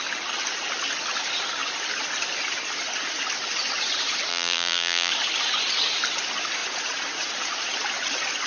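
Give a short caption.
A steady, even rushing hiss like flowing water.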